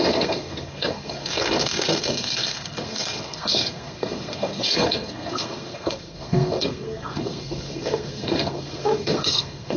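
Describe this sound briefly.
Metal spatula scraping and clinking against a steel wok as a wad of paper towels wipes lard around the hot pan while seasoning it: irregular scrapes with a few sharper knocks.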